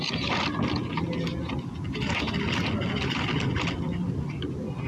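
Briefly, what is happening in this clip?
Fingers pressing and firming loose, lumpy soil in a small pot, making faint gritty scratching with a few soft clicks.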